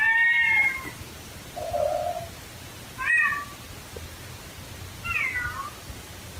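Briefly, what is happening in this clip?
A cat meowing over and over: about nine short separate meows, some low and some higher in pitch, several rising and falling.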